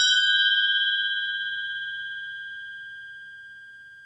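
A single bright bell-like chime struck once as the end card appears, ringing out and fading away over about three and a half seconds.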